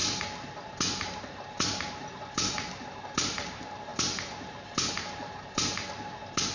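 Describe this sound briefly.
RM-25 CNC brazing ring making machine running.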